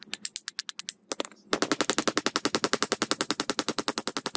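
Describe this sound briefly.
Small hammer rapidly tapping a metal pin through a hatchet head, peening it over like a rivet.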